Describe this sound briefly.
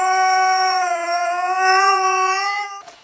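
A Siberian husky howling.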